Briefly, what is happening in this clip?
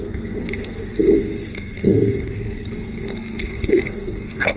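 Water sloshing and gurgling around a GoPro camera in its waterproof housing as it moves at and just below the surface. The sound is muffled, with a low rumble and frequent sharp clicks and knocks.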